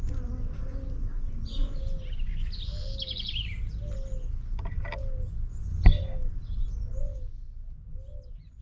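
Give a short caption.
Birds calling outdoors.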